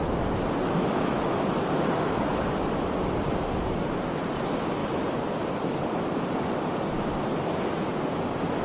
San Isidro lighthouse, wind SW 20 km/h
San Isidro lighthouse is located near Punta Arenas in Chile. It’s the southernmost lighthouse on the mainland continent. Lit in 1904, it’s part of a chain of eight century old lighthouses placed along the shores of the Strait of Magellan.
Punta Arenas, Región de Magallanes y de la Antártica Chilena, Chile, 16 March 2019